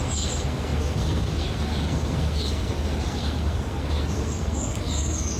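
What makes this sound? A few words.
bird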